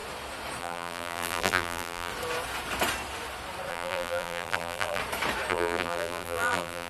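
Train running along the track, heard from inside a passenger carriage, its wheels clacking over rail joints with sharp knocks about one and a half and two and a half seconds in. Voices talk in the background.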